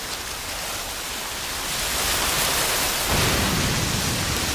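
Ocean surf breaking against rocks: a steady rushing wash that swells louder about three seconds in.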